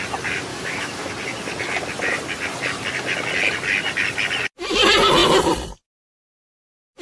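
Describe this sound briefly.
A flock of birds calling and chattering loudly.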